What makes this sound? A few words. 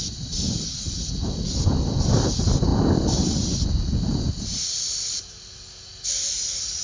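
spray gun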